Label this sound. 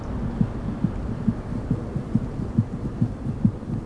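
heartbeat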